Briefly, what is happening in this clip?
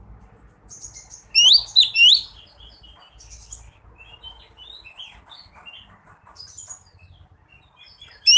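Lesser green leafbird (cucak ijo mini) calling.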